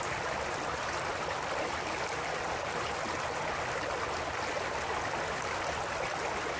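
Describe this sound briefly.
Small woodland stream running, a faint steady rush of flowing water.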